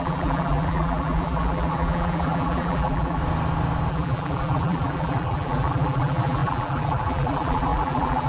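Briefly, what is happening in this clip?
Semi truck's diesel engine and road noise heard from inside the cab while driving, a steady drone with a faint high whine that slowly rises and falls.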